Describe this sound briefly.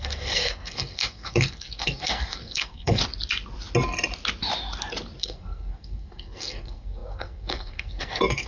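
Close-up chewing and crunching of homemade kimchi.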